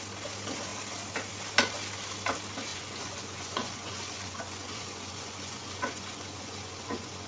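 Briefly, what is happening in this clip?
Wooden spoon stirring chicken and vegetables frying in a large pot.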